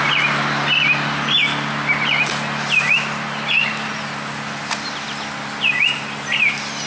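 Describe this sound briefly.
A small bird chirping in a series of quick short notes, over a steady outdoor hiss and a low hum.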